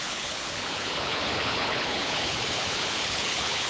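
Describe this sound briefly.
Steady rushing water of forest waterfalls running full after heavy rain.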